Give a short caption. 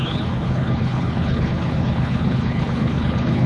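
Diesel locomotive engines approaching, a steady low hum growing steadily louder.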